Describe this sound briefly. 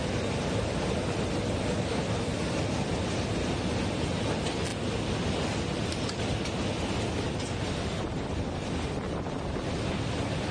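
Corrugated carton converting machine running steadily, a loud, even mechanical din with a low hum underneath.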